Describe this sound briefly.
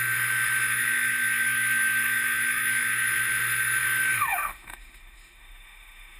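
Kyosho Stratus 2000 electric RC glider's motor and propeller running at a steady speed, a loud drone with a high whine, heard from a camera on the fuselage.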